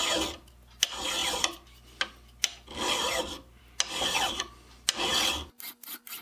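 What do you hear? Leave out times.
A bench wire-brush wheel running steadily as a silver-soldered steel clamp screw is held against it to scrub off torch scale.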